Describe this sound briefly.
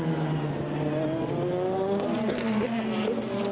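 Racing car engines revving, their pitch sweeping up and down.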